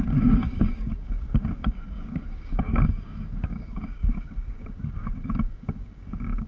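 Muffled low rumble of a tour catamaran underway, with scattered short knocks and faint voices of passengers on deck.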